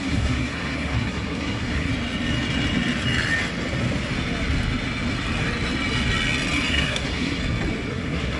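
Lynton & Lynmouth Cliff Railway's water-balanced 1890 funicular car running along its rails, a steady low rumble.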